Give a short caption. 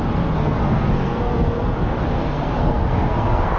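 A car driving, with a steady rumble of road, tyre and engine noise that holds at a constant level.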